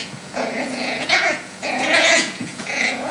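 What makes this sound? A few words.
puppy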